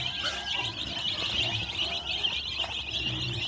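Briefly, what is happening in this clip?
A brood of young chicks peeping together: a continuous, high-pitched chorus of many overlapping chirps.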